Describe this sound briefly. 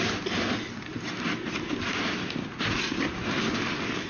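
Cardboard box and packing material being handled: irregular scrapes, rubs and crinkles as flaps are pushed aside and foam and bubble-wrapped parts are moved about.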